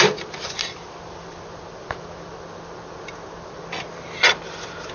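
Knocks and clicks from a gloved hand handling an aluminium ECU box in a car's engine bay. The loudest knock comes just after the start and two more come near the end, over a faint steady low hum.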